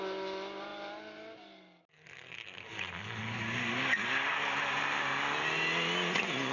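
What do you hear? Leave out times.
Rally car engines at full throttle in three separate takes, the pitch climbing and dropping with gear changes and throttle lifts.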